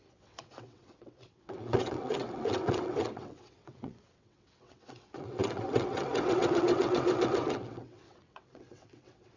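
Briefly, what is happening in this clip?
Domestic computerised sewing machine running in four short spurts with pauses between, zigzag-stitching elastic and fabric binding together.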